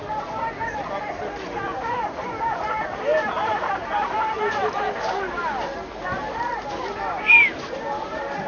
owinomarket, Kampala, Uganda - owino out
walking in owinomarket, recorded with a zoom h2